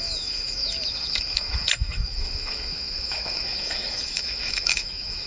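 Insect chorus outdoors: a steady high-pitched drone, with a few faint falling chirps in the first second and a single sharp click about two seconds in.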